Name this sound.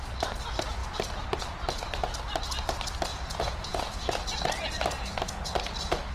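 drum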